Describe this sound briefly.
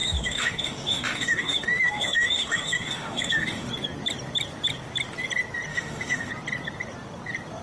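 Insects, crickets or katydids, chirping in a steady pulsing chorus of high chirps.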